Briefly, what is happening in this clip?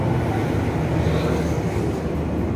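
Roadside traffic noise: a steady rumble of passing vehicles and engines.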